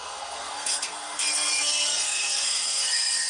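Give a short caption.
Small corded angle grinder with a cutoff wheel cutting sheet metal.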